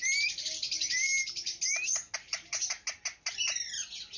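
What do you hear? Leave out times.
Alexandrine parakeet calling.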